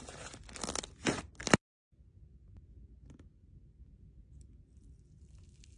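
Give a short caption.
Hands squeezing and pressing a pale, textured slime, making dense crackling and popping clicks.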